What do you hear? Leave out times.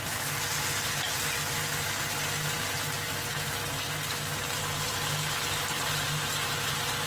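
Marinated boneless chicken pieces deep-frying in hot oil in a pan: a steady sizzle and bubbling.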